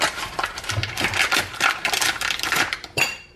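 A bag of baking soda being handled on a kitchen counter: dense, irregular crinkling and small clicks, ending with one sharp click about three seconds in.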